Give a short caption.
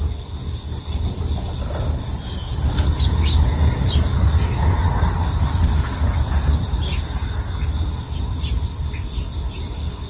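Insects trilling steadily in two high, even bands.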